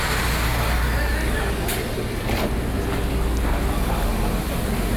Taipei, Taiwan - in the market
31 October, 19:26